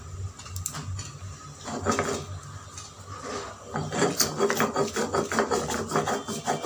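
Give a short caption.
Stone roller (nora) rubbed back and forth on a flat grinding stone (shil), crushing Indian pennywort (thankuni) leaves into a paste.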